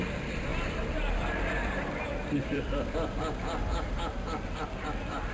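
Loud, dense low rumble with indistinct voices mixed in.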